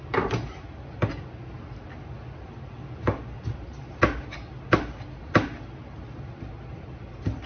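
Kitchen knife chopping on a cutting board: about ten sharp chops at uneven intervals, with pauses of about two seconds between groups.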